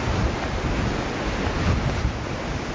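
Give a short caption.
Ocean surf surging and breaking against the rocky shore, with wind buffeting the microphone in a steady low rumble.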